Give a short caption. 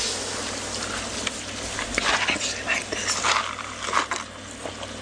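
Close-miked mouth sounds of eating by hand and licking fingers.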